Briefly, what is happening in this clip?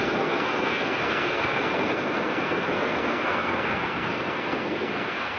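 Twin turbofan engines of an Airbus A320-family airliner spooling up to take-off thrust.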